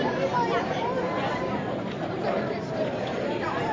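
Crowd chatter: many voices talking at once, overlapping, at a steady level.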